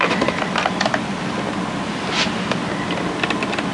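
Small clicks and taps of hard plastic being handled, as a generic epinephrine auto-injector is lined up against a plastic container. There are several clicks in the first second or so, then only a few faint ticks.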